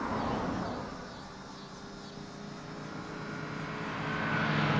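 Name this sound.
vehicle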